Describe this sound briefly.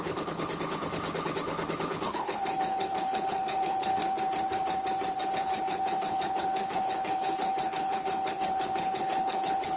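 CNY computerized embroidery machine stitching at speed.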